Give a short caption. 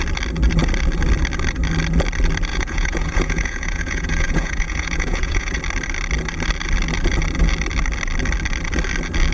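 Rumble and rattle of a dog-drawn dryland rig rolling fast over a dirt trail, with wind on the microphone.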